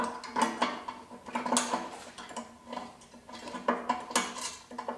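Small metal hardware clinking and rattling against the steel latch mechanism and its hollow steel housing on an ARB rear tire carrier as it is assembled by hand: a string of irregular metal-on-metal knocks and clicks, several with a short ring.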